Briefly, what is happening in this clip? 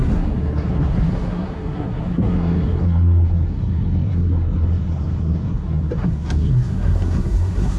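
Boat engine running at low speed.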